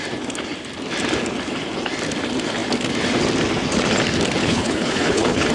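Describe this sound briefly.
Mountain bike rolling fast down a dusty dirt trail.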